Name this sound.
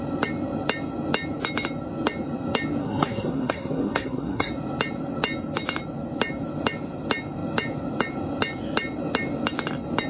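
hammer on anvil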